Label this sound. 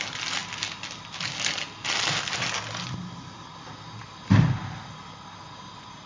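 plastic packaging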